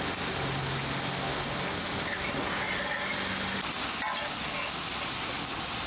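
Spiced masala paste sizzling in hot oil on a large street-food tawa while a flat spatula stirs and spreads it, a steady hiss.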